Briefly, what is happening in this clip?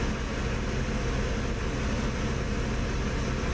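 A crane's heavy diesel engine running steadily, with a constant low hum and no change in speed.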